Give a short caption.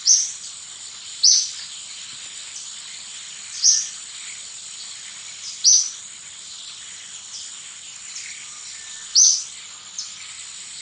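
Forest ambience: a steady, high-pitched insect drone.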